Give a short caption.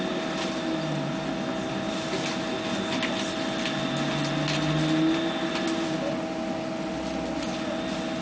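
Steady electrical hum and whine of a Bogdan trolleybus's equipment heard from inside the passenger cabin.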